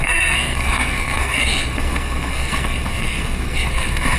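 Low wind rumble and rubbing on a body-worn camera's microphone, with a few faint knocks.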